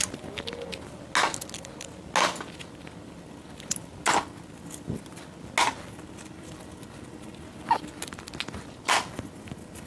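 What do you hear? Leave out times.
Irregular metallic clicks and clacks of timing chains and chain guides being worked loose and lifted off the front of a Ford 5.0 Coyote V8.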